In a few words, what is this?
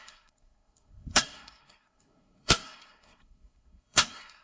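rifle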